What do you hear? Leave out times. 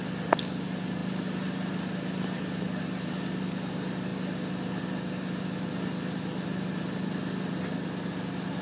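Steady low hum of background noise.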